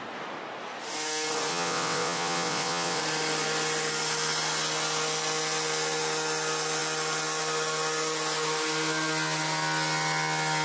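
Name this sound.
air saw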